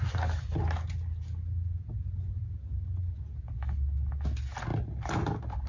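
Paper money and translucent plastic cash-envelope sleeves rustling as they are handled in a ring binder. There is a sharp click at the very start, a quieter stretch in the middle, and another burst of rustling about five seconds in.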